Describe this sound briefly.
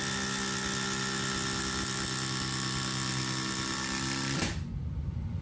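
Ryobi ONE+ brushless impact driver (PBLID02B) driving a long screw into stacked lumber.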